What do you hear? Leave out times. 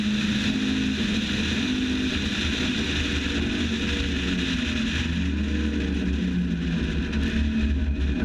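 Onboard sound of a Lotus 7 replica's engine pulling hard at high revs at full speed.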